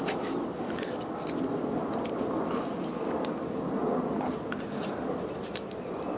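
Black Plasti Dip rubber coating being peeled off the chrome of a Camaro's front bow tie emblem, giving irregular small crackles and tearing sounds over a steady background noise.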